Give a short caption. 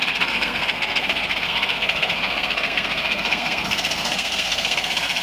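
Massey Ferguson 240 tractor's three-cylinder diesel with a straight-through silencer running under load, driving a front-mounted reaper through standing wheat, with a dense rattling clatter.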